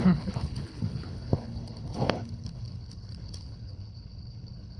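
Yorkie–Chihuahua puppy growling briefly at the start as it plays tug with a lanyard, then faint clicks and rustles of the tug game with one short sound about two seconds in, over a steady hiss.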